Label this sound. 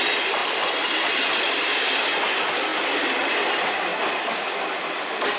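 train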